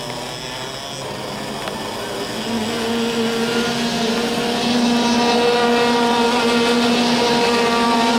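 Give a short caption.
IAME X30 125 cc two-stroke kart engines racing.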